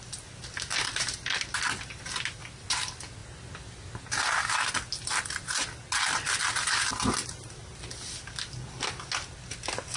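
Metal palette knife scraping and smearing thick acrylic paint across a cardboard palette, in groups of short scraping strokes with pauses between.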